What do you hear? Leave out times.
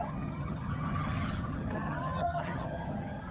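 Seven Dwarfs Mine Train roller coaster in motion: a steady rumble of the cars on the track with wind buffeting the microphone.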